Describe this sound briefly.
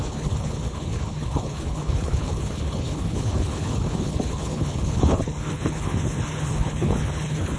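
Wind buffeting the microphone over the steady drone of a ski boat's engine and the rush of its wake, from on board a boat under way.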